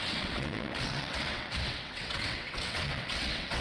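Tap shoes striking a wooden studio floor as a group of dancers taps together: a rhythm of sharp strikes, about three a second, with scuffing in between.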